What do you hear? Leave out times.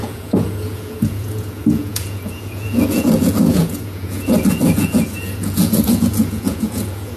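Knife cutting and trimming raw kidney on a cutting board: scraping and rubbing strokes, with several sharp knocks of the blade against the board.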